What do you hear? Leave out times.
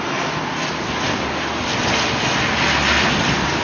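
ATR-72 twin turboprop airliner on landing approach.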